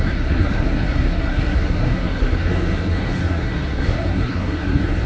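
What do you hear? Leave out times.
Steady city street ambience: a low rumble of traffic with a few faint steady hums, no single event standing out.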